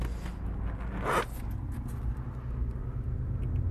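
Rustling, scraping handling noise over a steady low rumble, with one louder swish about a second in.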